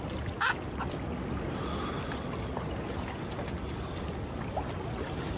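Steady wash of wind and water lapping against jetty rocks, with one short, sharp click about half a second in.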